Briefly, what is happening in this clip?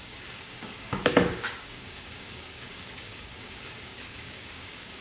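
Steady sizzle of ground turkey frying in a pan.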